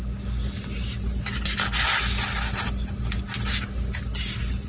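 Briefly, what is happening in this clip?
Small paper-handling sounds: metal tweezers clicking and scraping as foiled sticker numbers are peeled from their sheet and rubbed down onto planner paper, in a few short rustling spells with scattered light clicks. A steady low hum runs underneath.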